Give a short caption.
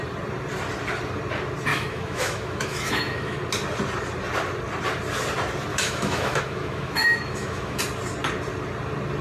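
Metal cooking utensil clinking and scraping against a metal pot as noodles are stirred and tossed, in irregular clinks over a steady low hum.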